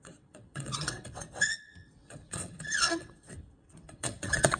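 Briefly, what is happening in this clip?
Burned-out recessed ceiling light bulb being twisted out of its socket by a strip of tape stuck to its face: about five short bursts of scraping and squeaking as it turns.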